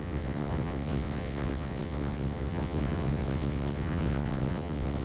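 Wind buffeting the microphone over surf breaking and washing up the beach, a steady rumbling noise heaviest in the low end.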